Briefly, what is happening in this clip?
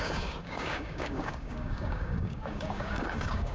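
Wind rumbling on the microphone, with scattered clicks and knocks. A small dog gives a few brief whines and yelps, mixed with short human exclamations.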